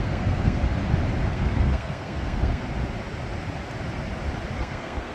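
Steady rushing roar of Victoria Falls and the Zambezi rapids in the gorge below, with irregular low wind buffeting on the microphone.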